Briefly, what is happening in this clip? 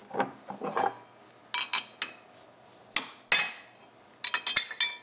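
Steel tools and parts being handled and set down at a metalworking lathe: irregular metallic clinks and knocks, a few of them sharp, ringing clanks.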